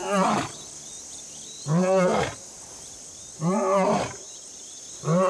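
Male lion roaring: four loud calls about a second and a half apart, each rising then falling in pitch.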